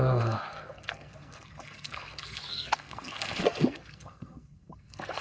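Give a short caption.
Water trickling and splashing, with scattered knocks and handling noises on a fishing kayak while a landed fish is handled.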